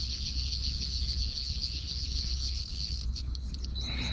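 Insects buzzing in a steady, high, pulsing chorus that cuts off suddenly about three seconds in, followed by a few short high chirps.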